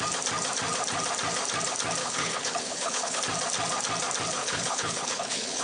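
Big Blu pneumatic power hammer running steadily, its ram striking a hot 1-inch round bar on the dies in a steady run of light blows, about three a second. The light blows clean up the forging once the bar is below forging heat.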